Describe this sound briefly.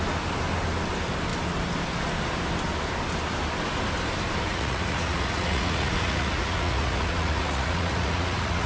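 Light rain over busy traffic on wet roads far below a tower-block rooftop: a steady hiss of rain and tyres over a low traffic rumble, with rain dripping on concrete close by in small scattered ticks.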